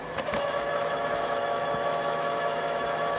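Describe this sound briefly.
Brother P-touch label maker printing and feeding out a label tape.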